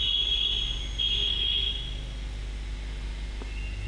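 Two high-pitched tones, each about a second long, one right after the other, over a low steady hum; a fainter steady tone comes in near the end.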